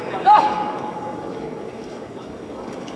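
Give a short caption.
Badminton racket strikes on a shuttlecock in a quiet sports hall: a few light clicks.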